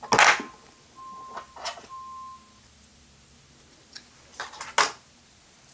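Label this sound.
cable connector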